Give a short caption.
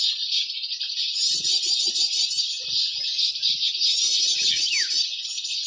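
A birdsong lure call played from an MP3 speaker.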